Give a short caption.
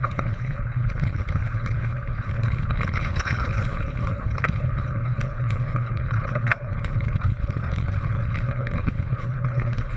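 Focus mountain bike rolling along a gravel dirt track: a steady rumble of tyres and wind on the microphone, with frequent small rattles and clicks.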